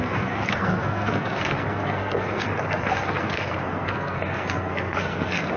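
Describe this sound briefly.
Inflatable kayak being paddled: paddle splashes and water lapping against the hull, over a steady hum of highway traffic from the bridge ahead.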